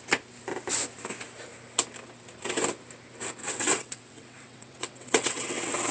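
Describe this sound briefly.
Cardboard box being handled and opened by hand: scattered light taps, scrapes and rustles of cardboard.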